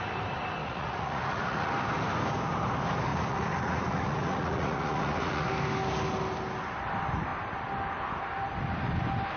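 Steady rumble of distant road traffic with a thin steady whine through it, the electric train that has just passed fading away along the line during the first seconds.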